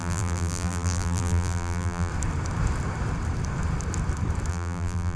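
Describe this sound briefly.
Skoda Kodiaq driving on a road: a steady low rumble of tyre and road noise, with a fast, irregular crackle of small ticks on top.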